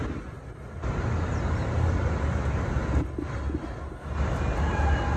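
Steady low rumble of city traffic, swelling and easing slightly as vehicles pass.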